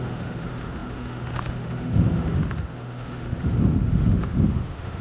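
Wind buffeting the microphone in irregular low rumbling gusts, starting about two seconds in and strongest near the end, over a steady low hum.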